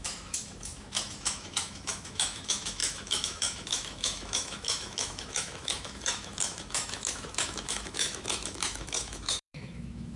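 Small parrot's claws tapping on a hard, smooth floor as it walks, a quick even run of light clicks about three to four a second. The clicks stop suddenly near the end, leaving only a faint low background.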